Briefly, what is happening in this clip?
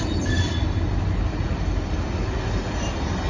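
Two GL-class diesel-electric locomotives pass close by with their engines running, and the sound is loudest as they go past.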